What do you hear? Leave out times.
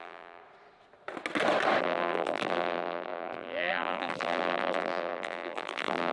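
Skateboards popping and landing on a concrete floor: a string of sharp, irregular clacks of decks and wheels slapping down as several skaters try a freestyle popcorn trick, each clack echoing in a large hall.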